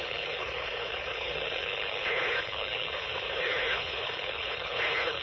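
Reecom weather alert radio's speaker giving a steady static hiss, broken by three short two-tone data bursts about 1.4 seconds apart: the EAS end-of-message signal that closes the tornado warning broadcast.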